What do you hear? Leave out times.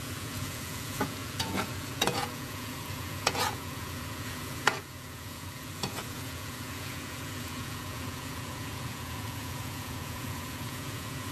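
Squid and vegetables sizzling in a hot frying pan while being stir-fried with a slotted metal spatula: a steady frying hiss with scattered sharp clacks and scrapes of the spatula against the pan.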